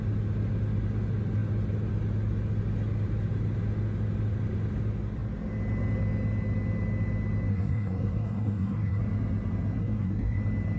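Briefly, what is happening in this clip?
Helicopter engine and rotor droning steadily, heard from inside the cabin, with a thin high whine over the low drone.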